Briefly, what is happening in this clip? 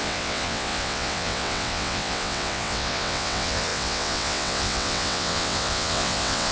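Steady rush of river water pouring over granite cascades and small waterfalls.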